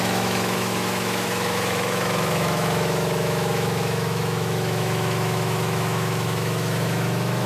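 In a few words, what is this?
car engine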